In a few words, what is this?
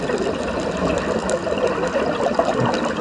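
scuba bubbles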